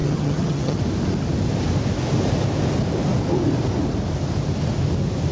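Steady rushing wind noise buffeting the microphone. It cuts off sharply just before the end.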